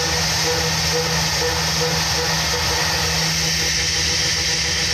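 Tormach 440 CNC mill milling brass with a small end mill: a steady hiss and hum from the spindle and cut, with a short tone repeating about twice a second as the tool runs its adaptive toolpath.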